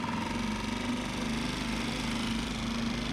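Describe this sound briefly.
Mercury 3.5 hp outboard motor running steadily as it drives a small inflatable boat.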